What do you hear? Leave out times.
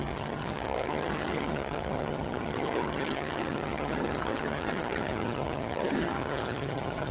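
Shallow rocky creek rushing over stones, with the sloshing of legs wading through the current.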